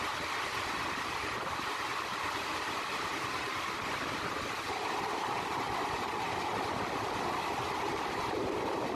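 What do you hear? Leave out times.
Passenger train running through a tunnel, heard from an open coach door: a steady, dense rumble and rattle of wheels on rail, closed in by the tunnel walls.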